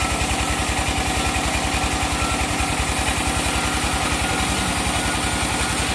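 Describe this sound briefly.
Large band sawmill running steadily as its blade rips a log lengthwise into planks, a constant engine-like drone from the machine.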